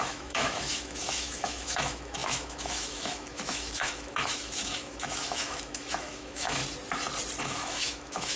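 Wooden spoon stirring and scraping rice grains as they toast in oil in a frying pan: faint, irregular light scrapes and clicks, several a second.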